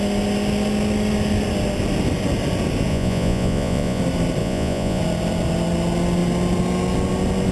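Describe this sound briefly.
Sport motorcycle engine running hard on a race track, heard from low on the front fork with wind and road noise.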